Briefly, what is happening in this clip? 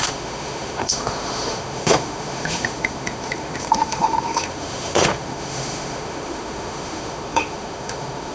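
A green glass soju bottle being twisted open and handled, with a few sharp knocks of glass bottle and drinking glass against the table.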